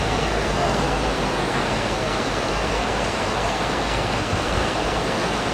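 Steady rushing of a whitewater river running over rocks and small rapids.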